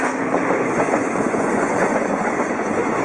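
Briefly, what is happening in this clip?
Freight train hauled by an EF65 electric locomotive rolling past at low speed just after departure.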